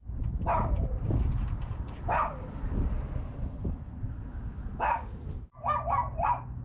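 A dog barking several times in short bursts, over a steady low background rumble.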